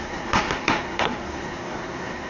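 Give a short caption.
Metal fork clinking and scraping against the side of a mixing bowl while stirring a soft mash of potato, egg, sausage and cucumber.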